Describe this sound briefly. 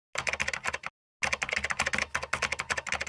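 Typing on a computer keyboard: rapid key clicks in five bursts separated by short silent pauses.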